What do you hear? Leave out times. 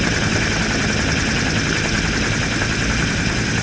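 Helicopter in flight, heard from beside its open cabin door: steady rotor and engine noise with a thin high whine over it.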